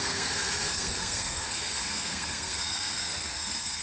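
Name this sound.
freight train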